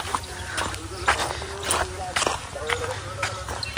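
Footsteps on a dry dirt path, a crunch about every half second.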